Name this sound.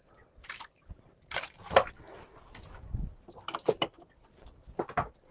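water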